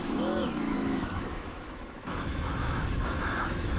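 Adventure motorcycle riding off-road, its engine revving up and easing off about half a second in, then running steadily under wind noise on the helmet microphone.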